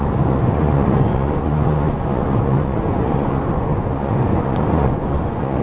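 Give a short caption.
Steady low road and engine noise of a car driving at speed, heard from inside the car.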